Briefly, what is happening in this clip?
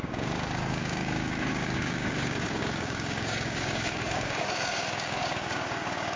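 Yerf-Dog go-kart's small engine running as the kart drives around, rising and falling in level and pitch as it passes.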